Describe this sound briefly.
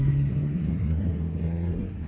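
Carbureted four-cylinder engine of a Mitsubishi Lancer pulling the car along, heard from inside the cabin; its carburetor has just been overhauled.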